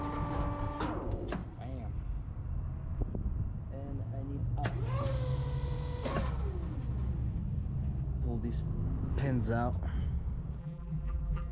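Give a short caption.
Car-hauler trailer's hydraulic system whining as the control-valve levers are worked to lower a deck.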